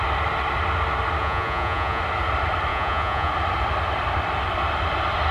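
easyJet Airbus airliner's jet engines running steadily at taxi power as it back-tracks along the runway: an even whine-laden hum over a low rumble.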